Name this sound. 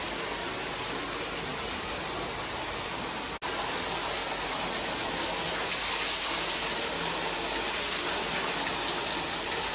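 water spout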